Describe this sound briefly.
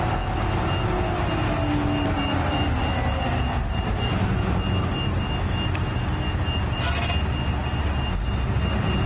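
Heavy diesel machinery rumbling steadily, with a backup alarm beeping in long stretches and a few sharp clicks.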